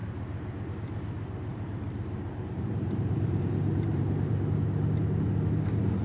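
Truck driving slowly, heard from inside the cab: a steady low engine and road rumble that grows louder about halfway through.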